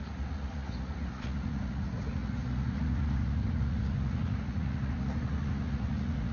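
Low, steady rumble of road traffic, swelling somewhat about two and a half seconds in.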